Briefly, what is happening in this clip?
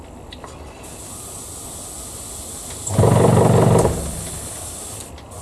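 Airbrush spraying paint with a steady hiss.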